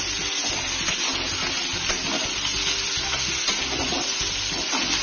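Cubed potato, pumpkin, brinjal and drumstick frying in mustard oil in a kadai, with a steady sizzle and a few light scrapes and knocks of a metal spatula stirring them.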